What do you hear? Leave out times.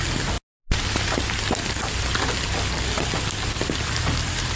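Steady rain falling, a dense hiss full of small ticking drops over a low rumble.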